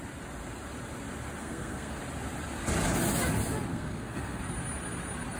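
Front-load garbage truck running steadily while its hydraulic lift arms lower an emptied dumpster back to the ground. About two and a half seconds in there is a sudden loud burst of noise that fades within a second as the container comes down.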